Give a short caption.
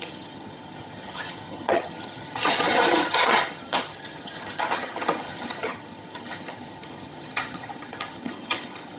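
Cardboard box and clear plastic packaging tray handled by hands: scattered clicks, taps and knocks.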